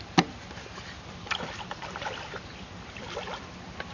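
A sharp click about half a second in, then irregular splashing from a hooked fish fighting at the water's surface as it is played on a rod.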